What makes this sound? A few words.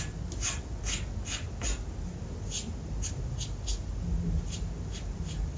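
pastel stick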